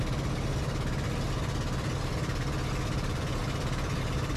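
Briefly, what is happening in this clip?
Engine of a motorized outrigger boat (bangka) running steadily under way, a loud, unbroken drone.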